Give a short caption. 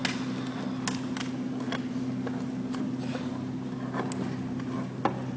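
Scattered faint clicks and rustles of a sheet of paper being held and moved in the hand, over a steady low hum of room tone.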